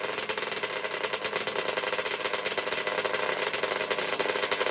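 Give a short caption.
Yamaha Banshee's two-stroke twin engine running steadily with a rapid, rattly firing.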